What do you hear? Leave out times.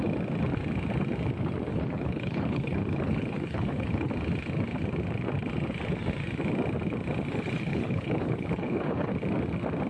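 Steady running noise of a vehicle on the move: engine hum mixed with road and wind noise, continuous and unbroken, with a steady high whine running through it.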